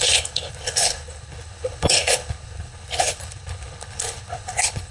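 Kitchen shears snipping through raw chicken: a few faint, irregular snips and clicks, the sharpest about two seconds in.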